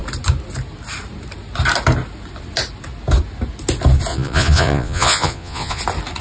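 Hands pressing down and handling a layered cardstock card on a crafting mat: soft paper rustles with scattered light taps and scrapes.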